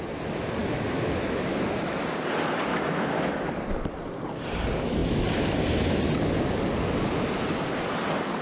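Small surf waves breaking and foam washing up the beach in a steady rush that swells and eases, with wind rumbling on the microphone.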